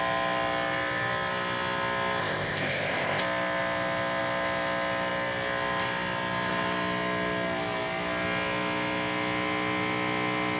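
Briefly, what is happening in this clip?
Electric water pump running steadily, a bit noisy, as a hum made of many steady tones while it feeds a hand-held spray wand.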